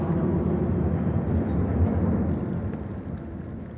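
Stadium crowd applauding, a broad reverberant wash of clapping that gradually dies away.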